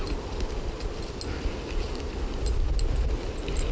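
Dry scrub twigs and brush crackling with movement: scattered sharp snaps and ticks over a low rumble of handling or wind on the microphone, heaviest about three seconds in.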